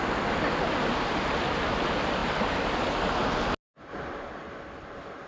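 Shallow creek water rushing over rocks, a loud steady wash. About three and a half seconds in it cuts off abruptly and gives way to a much fainter steady hiss.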